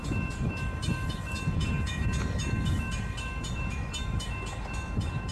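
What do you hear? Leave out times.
Freight train approaching on diesel locomotives, the lead unit sounding its multi-note air horn in a series of blasts.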